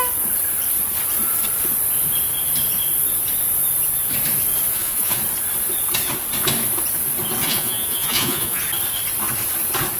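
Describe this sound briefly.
Steady high-pitched drone of an insect chorus.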